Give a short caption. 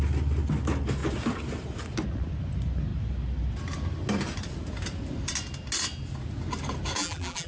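A drink poured from a bottle into a plastic cup, the liquid filling it, with scattered sharp clinks and knocks from handling the wood stove, its kettle and the bottle.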